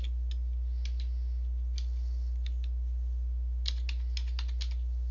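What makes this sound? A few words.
computer keyboard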